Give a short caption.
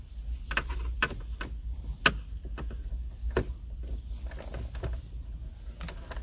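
Plastic trim around a BMW F30's gear selector switch panel being pried up with a plastic trim tool: scattered sharp clicks, ticks and scrapes as the tool works under the edge and the clips shift, over a steady low rumble.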